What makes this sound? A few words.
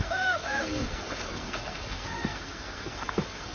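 puppy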